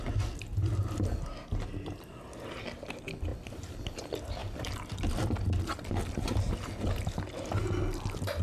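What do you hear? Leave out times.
Close-miked eating sounds: wet chewing and lip smacking as two people eat rice and chewy squid in chilli sambal with their hands, with the squish of fingers mixing rice and scattered small clicks.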